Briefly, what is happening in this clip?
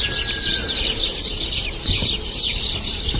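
Outdoor birds chirping steadily in a dense chorus, with a few sharp knocks of a large knife chopping beef on a wooden cutting board.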